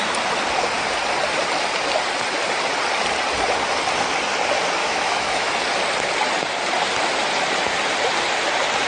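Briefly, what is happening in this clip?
Rainforest stream rushing over rocks and small cascades.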